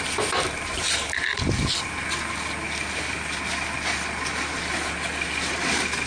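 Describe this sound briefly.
Handling noise.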